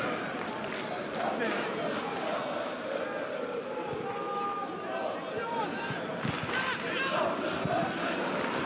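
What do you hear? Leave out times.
Football stadium ambience: scattered shouts from players and spectators over a steady crowd background, with a few sharp thuds of the ball being kicked late on.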